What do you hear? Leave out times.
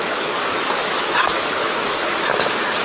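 Steady rush of a rocky creek flowing.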